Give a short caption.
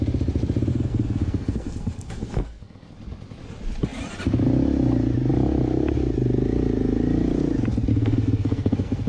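Enduro dirt bike engine running and revving as the bike crawls over rocks, with scattered sharp knocks.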